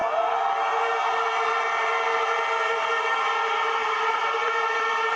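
A man's voice, amplified through a microphone and PA, holds one long steady note after a short upward slide into it. The note cuts off suddenly just before the end.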